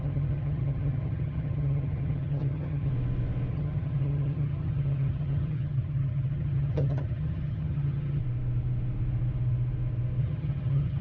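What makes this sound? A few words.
tractor engine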